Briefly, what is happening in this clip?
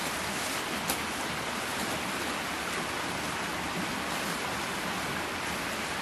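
Steady rushing noise of running water.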